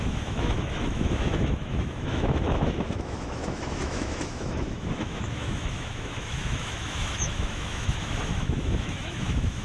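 Wind buffeting the microphone over the rush and splash of water off the hull of a Weta trimaran sailing fast, with spray breaking over the bow.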